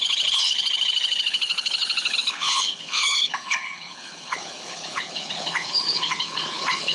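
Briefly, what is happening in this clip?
Recorded bird calls played loudly through a pair of horn-loaded treble drivers during a sound test. The sound is shrill and dense.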